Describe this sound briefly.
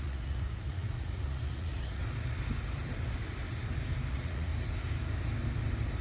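Freight train of empty hopper cars rolling by, steel wheels clattering and rumbling on the rails.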